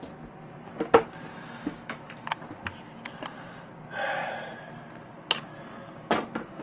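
Hard plastic clicks and knocks as the white plastic housing of a KitchenAid coffee maker is handled and fitted over its base, with a short rustling scrape about four and a half seconds in.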